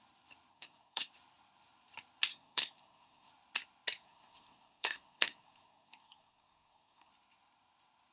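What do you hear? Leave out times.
A deck of Tarot de Marseille cards being shuffled by hand.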